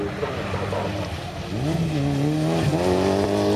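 Rally car's engine revving hard under acceleration on a gravel course, its note climbing sharply about two seconds in and holding high, with a brief dip near three seconds, growing louder as the car comes closer.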